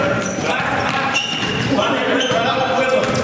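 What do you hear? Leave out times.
Indoor basketball game: the ball bouncing on the gym floor, sneakers squeaking and players calling out, echoing in a large gym.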